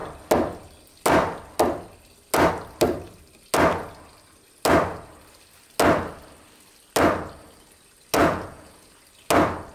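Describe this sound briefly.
Hammer blows driving a wooden crossbeam's tenon into a mortise in a timber post: a few scattered knocks.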